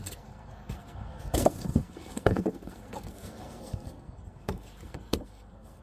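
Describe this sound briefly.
Sturdy interlocking wooden pieces being handled, knocked and pulled at by hand: irregular sharp knocks and scrapes.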